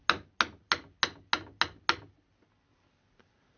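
Steel hammer striking enamelled copper jump rings on a hard surface to flatten them: about eight sharp, even strikes, roughly three a second, stopping a little over one and a half seconds in.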